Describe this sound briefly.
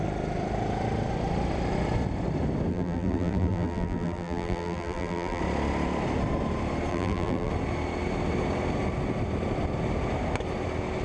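9 hp go-kart engine running hard under the driver, heard on board, its pitch rising and falling as the kart slows for corners and speeds up on the straights.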